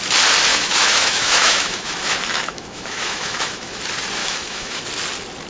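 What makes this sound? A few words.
plastic bag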